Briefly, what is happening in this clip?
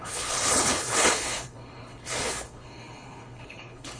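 A person eating spicy stir-fried noodles close to the microphone: slurping, chewing and small clicks of chopsticks and mouth.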